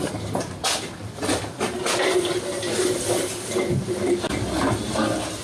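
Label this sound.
food preparation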